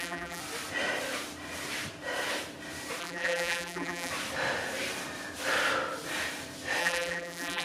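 A woman breathing hard and rhythmically from exertion mid-workout: short, forceful breaths, about two a second.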